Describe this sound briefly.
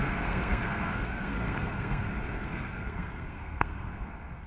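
Steady wind and road noise of a vehicle driving along a paved road.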